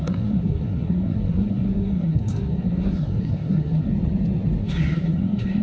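Airliner cabin noise while taxiing: the steady low rumble of an Airbus A321-231's IAE V2533 turbofan engines at taxi idle.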